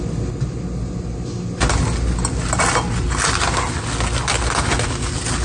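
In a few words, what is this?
cling wrap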